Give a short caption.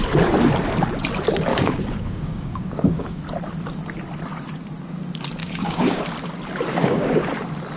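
Kayak paddle strokes: the blade dipping and splashing in calm water, stroke after stroke in an uneven rhythm.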